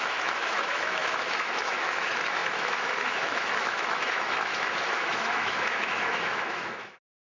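Audience applauding steadily in an auditorium at the end of a lecture, the clapping cut off abruptly near the end.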